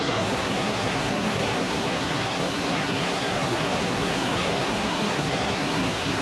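Steady rushing roar of Bond Falls, a wide cascading waterfall, with the river running high.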